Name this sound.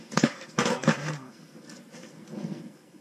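knocks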